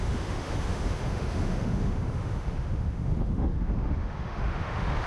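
Small waves breaking and washing up a pebble beach, with wind buffeting the microphone throughout. The wash swells louder near the end.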